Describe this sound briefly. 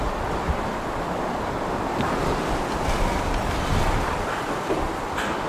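Wind buffeting the microphone over a steady outdoor rumble.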